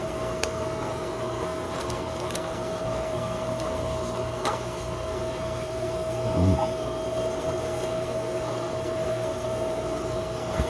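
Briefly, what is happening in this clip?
A steady machine hum with one constant tone.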